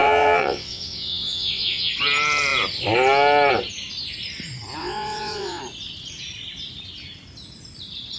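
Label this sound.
cattle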